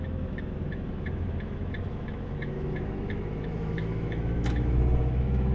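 Camper van engine and road rumble heard from inside the cab, with the turn-signal indicator ticking about three times a second until about three and a half seconds in. The engine then grows louder as the van picks up speed, with a single sharp click near the end.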